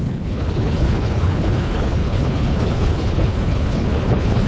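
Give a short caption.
Loud, steady rush of airflow and wind noise over a sailplane's canopy and the camera microphone, from the takeoff roll into flight.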